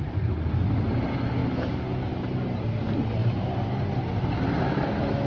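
Outboard motor on a long wooden river boat running steadily.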